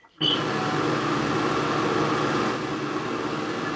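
Steady background hiss from an open microphone on an online call, cutting in abruptly after about half a second of dead silence.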